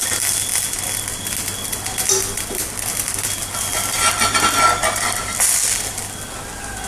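Brinjal slices sizzling and crackling in shallow oil and butter in a nonstick frying pan, with small clicks and scrapes of metal tongs as the slices are lifted out. A short louder hiss comes about five seconds in.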